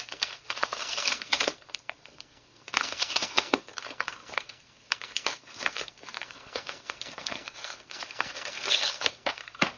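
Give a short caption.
Plastic courier mailer and its cardboard packing crinkling, rustling and tearing as the parcel is pulled open by hand.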